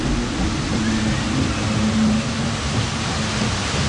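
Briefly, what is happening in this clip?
Steady rushing water from waterfalls and the churning river channel around a rapids-ride raft.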